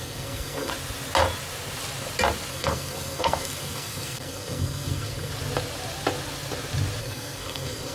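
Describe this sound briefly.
Chopped vegetables sizzling in oil in a frying pan, with a metal slotted spatula stirring and knocking against the pan at irregular moments.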